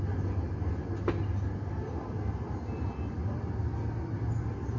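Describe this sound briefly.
A low, steady engine rumble from an airliner's pushback on the apron, muffled as if heard through the terminal glass.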